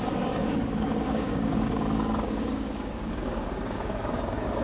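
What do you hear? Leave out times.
Helicopter flying low overhead.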